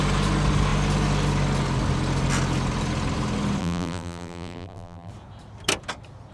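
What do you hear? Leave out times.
Jeep engine running as it rolls in and stops.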